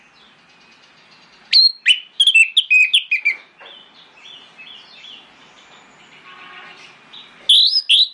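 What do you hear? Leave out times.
Orange-headed thrush singing.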